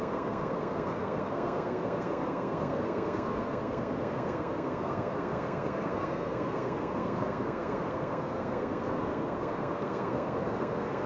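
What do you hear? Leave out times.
Ocean surf and wind on an open beach, a steady, even rushing noise with no breaks or single wave crashes.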